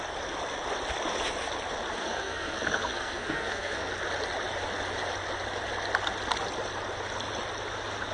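Steady rush of a shallow, rocky river riffle flowing close by, with a few faint clicks about two and a half and six seconds in.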